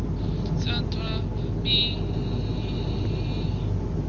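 Steady low drone of an airliner cabin in cruise, from the jet engines and the airflow. Over it a voice sings briefly about a second in, then holds one long note from about two seconds in until near the end.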